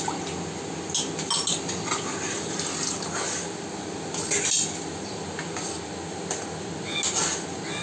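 A steel spoon stirring thick tamarind gravy in a kadai, clinking sharply against the pan's side a few times, about a second in, near the middle and again late on, over a steady low hiss. The gravy is being stirred after rice-flour paste went in to thicken it.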